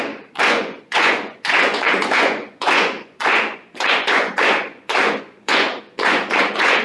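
A group of students clapping a rhythm exercise together in time, mostly about two claps a second with some quicker pairs, each clap with a short echo.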